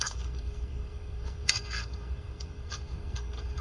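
A few faint, short scratches and light clicks as fingers press and route a thin wireless antenna wire along a laptop's inner frame.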